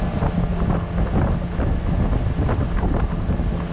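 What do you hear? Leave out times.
Wind buffeting the microphone over a fishing boat's motor running on open water.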